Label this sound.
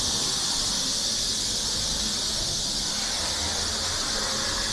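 cicada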